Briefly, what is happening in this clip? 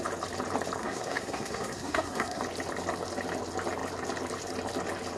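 Pot of dinuguan (pork blood stew) simmering, its thick sauce bubbling with many quick, irregular pops.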